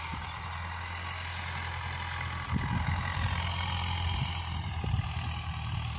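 Steyr 8073 tractor's diesel engine running with a steady low drone as it works the field with a mounted plough. A single knock sounds about two and a half seconds in.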